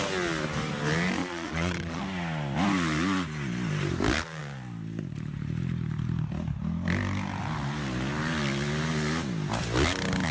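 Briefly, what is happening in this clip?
Motocross bike engines revving hard and accelerating, pitch climbing and falling with throttle and gear changes, across several clips that cut abruptly.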